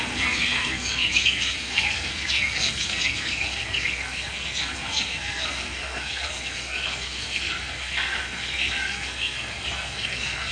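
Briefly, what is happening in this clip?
A flock of wild turkeys calling almost without a break, a crowd of short overlapping calls with toms gobbling.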